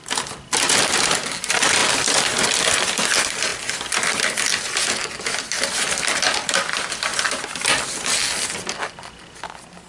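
Paper gift bag rustling and crinkling as a hand rummages inside it for the next plastic egg: a dense run of small crackles and ticks starting about half a second in, thinning and dying away near the end.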